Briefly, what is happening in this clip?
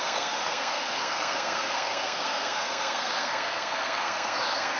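Propane torch burning with a steady, even hiss while it heats a steel knife blade for heat treating.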